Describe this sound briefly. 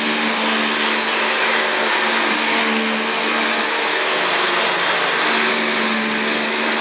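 1970 Hoover Convertible upright vacuum cleaner running, its motor giving a loud, steady whine over a rush of air as it is pushed back and forth over carpet.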